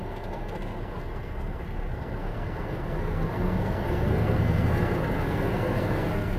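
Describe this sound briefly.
Diesel engine of a 2002 Mitsubishi Fuso Aero Bus KL-MS86MP idling steadily.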